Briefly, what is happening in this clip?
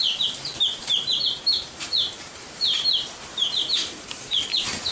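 Week-old Buff Orpington, Barred Rock and Golden Laced Wyandotte chicks peeping: short high cheeps in quick runs, some of them loud.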